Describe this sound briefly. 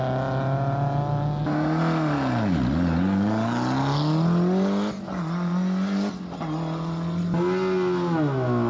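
Historic rally car engines revving hard and accelerating away from a stage start, their pitch climbing and dropping several times, in a run of short clips that change abruptly.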